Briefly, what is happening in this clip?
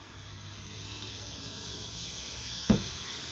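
Pliers wrapped in a cloth prying the metal trim strip off the outer window edge of a Tofaş car door.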